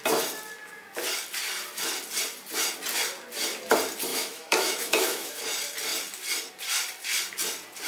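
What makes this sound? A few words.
spatula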